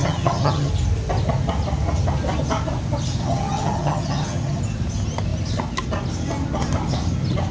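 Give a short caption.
Chickens clucking.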